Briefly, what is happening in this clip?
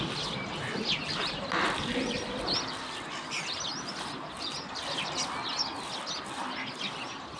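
Small birds chirping and twittering, with a few sharp knocks or clicks.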